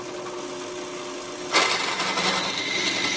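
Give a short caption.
Drill press running with a 27/64-inch twist drill boring a metal plate. There are louder spells of cutting noise as the bit feeds in, and brief drops as it is backed out to clear the chip.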